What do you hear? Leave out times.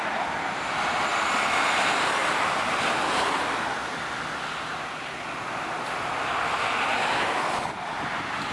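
Motorway traffic passing below: trucks and cars go by one after another, the tyre noise swelling and fading several times.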